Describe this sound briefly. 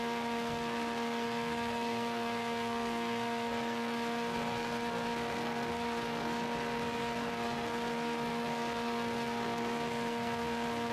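Steady static hiss with a constant, unchanging hum underneath, as heard on the audio channel of an FPV video feed.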